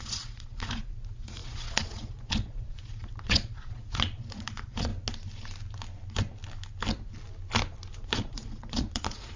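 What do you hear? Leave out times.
Hands squeezing, poking and pressing a thick brown slime, making rapid sticky crackles and pops over a low steady hum.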